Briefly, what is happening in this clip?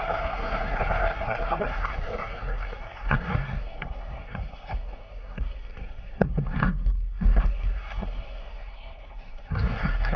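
Muffled rushing and gurgling of pool water heard underwater as a swimmer kicks and strokes past, with a few sharp knocks and a steady low hum underneath.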